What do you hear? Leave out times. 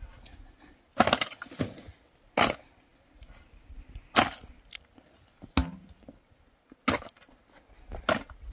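Long-handled digging tool striking and scraping into hard, stony dirt while a trench is dug.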